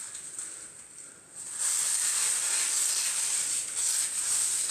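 Hands working through wet hair, a soft wet rustling that grows louder about one and a half seconds in and rises and falls with the strokes.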